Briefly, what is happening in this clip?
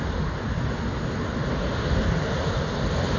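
Rough sea surf breaking against rocks and concrete armour blocks, with wind buffeting the microphone.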